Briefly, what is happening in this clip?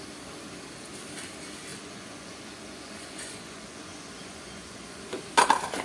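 Cumin, mustard and coriander seeds sizzling faintly in hot oil in a metal kadhai.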